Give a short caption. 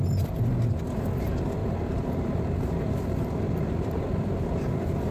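City bus heard from inside the passenger cabin.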